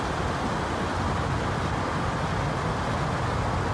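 Stern paddlewheel of a riverboat churning river water: a steady rushing wash with a low rumble beneath it.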